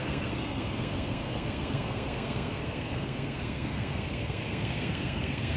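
Steady traffic noise from a busy city intersection: motor scooter, car and bus engines running together with a constant low hum and no single standout event.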